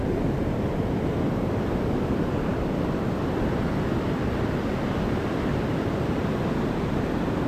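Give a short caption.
Ocean surf breaking and washing up the sand in a steady rush that swells and eases slowly, with wind rumbling on the microphone.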